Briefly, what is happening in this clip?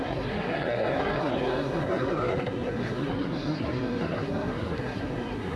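Double-stack container freight train rolling through curves, a steady rumble of wheels and cars.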